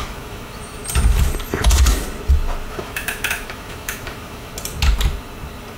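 Computer keyboard being typed on in a few short runs of keystrokes, with quiet pauses between them.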